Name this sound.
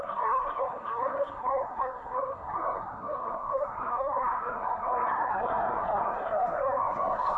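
hound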